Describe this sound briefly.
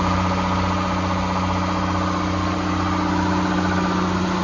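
Detroit Diesel 6-71 two-stroke inline-six diesel engine on an industrial power unit running steadily.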